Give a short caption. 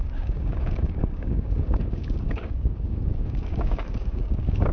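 Wind buffeting the microphone in a continuous low rumble, over the irregular rattling and knocking of a mountain bike rolling fast over a rough, rocky dirt trail.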